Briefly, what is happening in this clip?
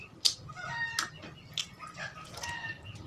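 Close-up eating with the hands: wet chewing and lip-smacking with sharp clicks.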